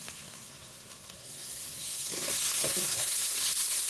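Shallots and drumstick pieces sizzling in hot ghee in an aluminium pot. About two and a half seconds in, the sizzle turns sharply louder as cut brinjal pieces go into the hot fat.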